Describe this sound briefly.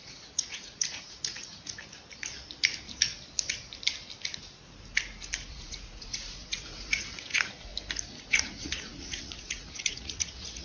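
Domestic cat chewing and eating soft morsels from a plate: faint, quick, irregular clicks and smacks of its mouth and teeth.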